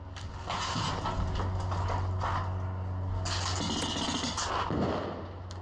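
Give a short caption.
A steady low hum runs throughout.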